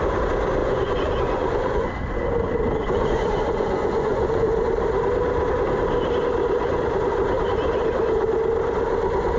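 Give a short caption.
Electric indoor go-kart at speed: the drive motor's whine rises and falls as the kart accelerates and slows through the turns, over a steady rumble from the tyres and chassis.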